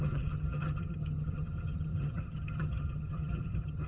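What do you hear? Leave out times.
4x4 running and crawling over a rocky dirt trail: steady engine and heavy low rumble, with scattered knocks and clatters as the tyres roll over stones.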